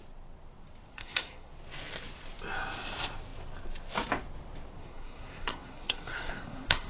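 Hand-pumped hydraulic bottle jack in a shop press, pressing a piston pin into a connecting rod: irregular metallic clicks and knocks from the press and its pump handle, with two short squeaks and a low hum underneath.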